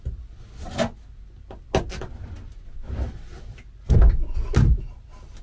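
Plastic push-pin trim fasteners being pressed through a carpeted panel into a van's sheet-metal door, heard as a series of about five knocks and thumps as the panel is pushed against the door. The two loudest thumps come about three and a half and four and a half seconds in.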